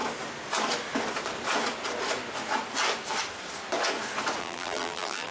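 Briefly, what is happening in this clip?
Metal spatula and rice being stirred in an aluminium pot: irregular scraping and clinking of metal on the pot with the rustle of rice grains.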